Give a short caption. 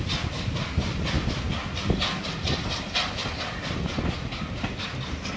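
Passenger carriages of a heritage steam train rolling past close by. Their wheels clatter over the rail joints in a quick, repeated clickety-clack over a steady rolling noise.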